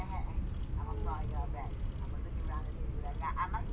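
Steady low rumble of an Amtrak train running, heard from inside the passenger car, with people talking in the background.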